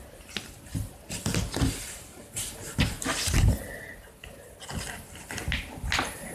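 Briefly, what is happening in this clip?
Double-sided tape pulled from its roll and snipped with scissors, with paper handled on a tabletop.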